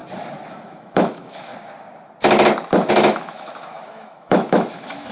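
Rifle shots: a single shot, another about a second later, then a rapid string of several shots around two and a half seconds in, and two more close together near the end, each followed by a short echo.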